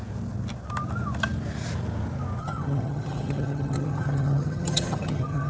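Low steady rumble of a vehicle engine, growing a little louder about four seconds in, with a few faint clicks from the hand cutter being shifted on the wooden board.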